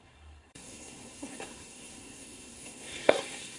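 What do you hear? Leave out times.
A spoon knocking and scraping against a steel pan of sardine curry as gravy is spooned over the fish: a handful of short, sharp knocks.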